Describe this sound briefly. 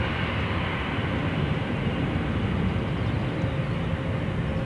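Airbus A340-300 taxiing, its four CFM56 turbofans running at taxi power: a steady jet whine and rumble with a faint steady tone.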